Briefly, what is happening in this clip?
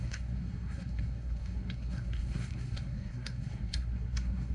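Close-up mouth sounds of a person chewing balut.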